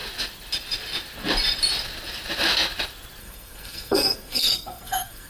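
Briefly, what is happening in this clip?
Small metal hand tools clinking and clattering as they are handled and lifted out of a plastic toolbox, with plastic wrapping rustling. The sounds come as irregular short clinks and rustles.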